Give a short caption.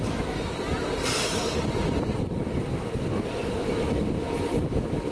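Gerstlauer dancing-pavilion ride running, with a steady heavy mechanical rumble of its machinery as it turns.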